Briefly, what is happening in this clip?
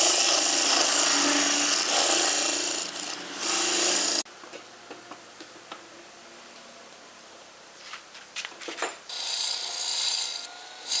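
Hand-held turning tool cutting a spinning wooden cylinder on a wood lathe.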